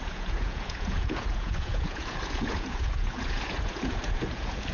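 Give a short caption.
Water lapping against the hull of a small fishing boat, a steady wash with a low rumble.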